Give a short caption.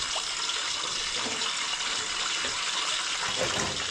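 A whole fish deep-frying in a pot of hot oil.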